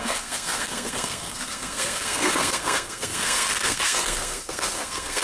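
Clear plastic wrapping film crinkling and rustling as it is pulled off and out of a styrofoam packing insert, with irregular sharp crackles.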